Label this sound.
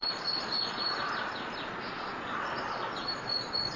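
birds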